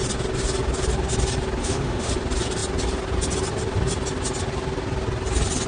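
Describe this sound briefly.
Felt-tip marker writing on paper: quick scratchy strokes in bursts, broken by short pauses between words, over a steady low hum.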